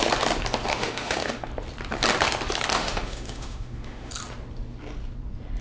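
A potato-chip bag crinkling as it is handled, mixed with the crunching of chips being bitten and chewed. The crackling is dense for the first three seconds or so, then thins out.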